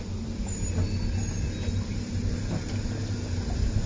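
Minn Kota 12 V, 45 lb thrust trolling motor running in the water at about half speed under a PWM speed controller: a steady low hum. It gets a little louder near the end as the speed is turned up.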